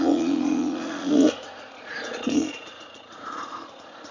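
KTM 250 EXC two-stroke enduro engine held at steady revs, then the throttle closes about one and a half seconds in and it drops to a quiet idle with light clatter.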